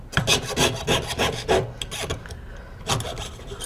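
Jeweler's saw cutting through thin copper sheet, the fine blade rasping in quick, even up-and-down strokes, about five a second. The strokes thin out about halfway through and stop after a last few near the end.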